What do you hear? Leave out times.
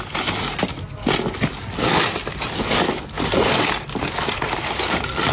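Hands rummaging through a cardboard box of scrap phone parts.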